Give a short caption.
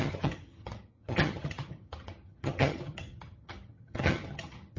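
Creative Memories Border Maker punch cartridge being pressed down again and again on its plastic guide, cutting a border into cardstock.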